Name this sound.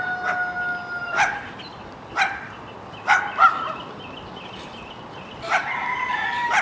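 dog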